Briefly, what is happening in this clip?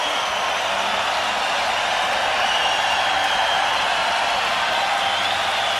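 A large arena crowd cheering and applauding steadily, with whistles rising and falling above the roar. A few faint low held notes sit underneath.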